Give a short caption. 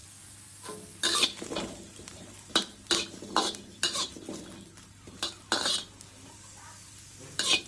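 Metal spatula scraping and tossing whole shallots, garlic cloves and chilies around a wok in quick, repeated strokes over a low sizzle. They are being dry-roasted until the skins char.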